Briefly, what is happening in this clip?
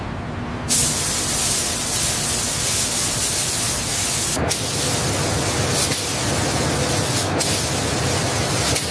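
Spray gun hissing as paint is sprayed in long passes, with a few short breaks.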